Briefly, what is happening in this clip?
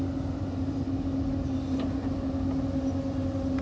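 Hyundai crawler excavator's diesel engine running steadily under working load with a steady hum, while the bucket digs into the hillside. Scattered knocks and clanks.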